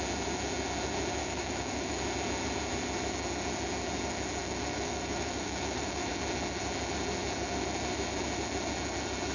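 Alternator-driven Tesla coil rig running steadily while its secondary arc sparks: an even machine hiss with a fine, fast buzz low down.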